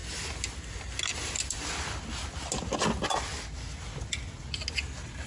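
Scattered metallic clicks and clinks of pliers working a spring-loaded hose clamp, with a louder cluster of clicks about three seconds in.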